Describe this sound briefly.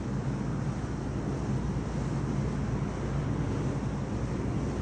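River cruise boat's engine running with a steady low drone, with wind noise rumbling on the microphone.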